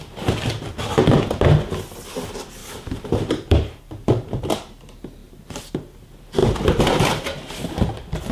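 Large cardboard box being handled and turned over on a table: irregular scrapes, rustles and knocks of the cardboard, quieter for a couple of seconds midway, then a longer stretch of rustling and scraping near the end.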